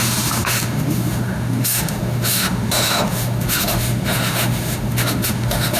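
Marker pen writing on lined notebook paper: a run of short, faint, irregular scratching strokes as numbers and a triangle are drawn.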